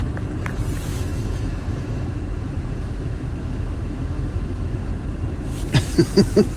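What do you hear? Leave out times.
Steady low rumble of a Toyota 4Runner idling, heard inside the cabin.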